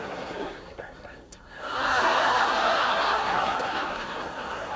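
Studio audience laughing: a burst of laughter breaks out about two seconds in, swells, then dies away to scattered chuckles.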